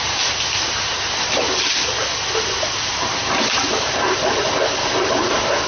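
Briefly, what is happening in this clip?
Water poured onto a hot steel cannon tube hisses into steam and boils violently on the metal, with sputtering and several sharp cracks and pops. This is the quench that shrinks the heated outer tube onto the inner tube.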